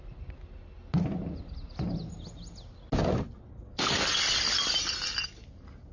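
A basketball knocks three times on a wooden ramp and paving tiles in the first three seconds. About four seconds in, a bundle of coloured-powder-filled objects smashes on the tiles with a loud breaking, glassy crash lasting about a second and a half.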